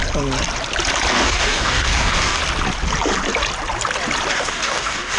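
Wind buffeting the microphone with the wash of the sea against a breakwater, an even noisy rumble that slowly eases off.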